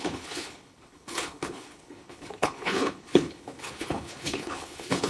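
A knife slitting the packing tape on a cardboard box, then the cardboard flaps being pulled open: an irregular run of scrapes, rustles and small knocks.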